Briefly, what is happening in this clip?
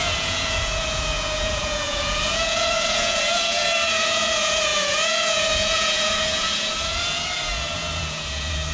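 Small FPV quadcopter's brushless motors (2204, 2300 kV, on 4S) and propellers whining steadily as it hovers under a heavy cinema-camera load, the pitch wavering slightly with throttle.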